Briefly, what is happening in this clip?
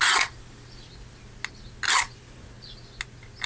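A Redheads safety match struck against the striker on the side of its box.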